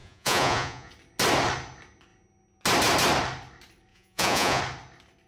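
LWRCI SIX8 Razorback 6.8 SPC rifle firing: four sharp reports at uneven gaps of about one to one and a half seconds. Each report dies away over about half a second.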